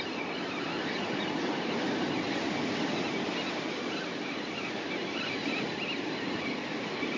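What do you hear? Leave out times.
Spinning reel being cranked close by, a steady rattling whir as line is reeled in, over the constant rush of breaking surf.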